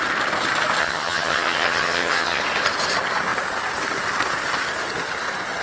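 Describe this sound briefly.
Model railway train running on the track: a steady rushing hum of the model locomotive's motor and its wheels rolling on the rails, heard from a camera wagon riding on the train, with a few faint clicks from rail joints.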